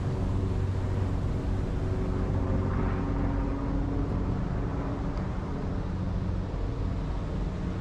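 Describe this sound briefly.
City street ambience: a steady hum of road traffic.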